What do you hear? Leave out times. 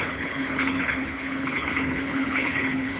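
Freight train of mostly empty covered hopper cars rolling steadily past, steel wheels clacking and rumbling over the rails in a continuous run of repeating beats.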